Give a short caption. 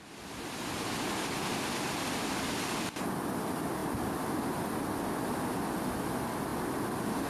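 A swollen mountain river in flood after heavy rain: fast, turbulent water rushing steadily.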